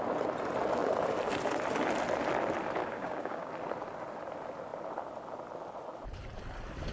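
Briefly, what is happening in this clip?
Lexus LX470 SUV driving on a gravel road.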